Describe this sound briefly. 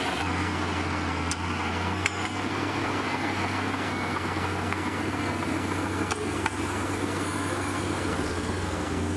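Heavy diesel machinery running: a Shantui DH17 crawler bulldozer's engine holds a steady low note while pushing dirt.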